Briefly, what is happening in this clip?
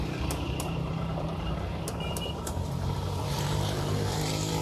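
An engine running steadily at an even pitch, with a few light clicks over it.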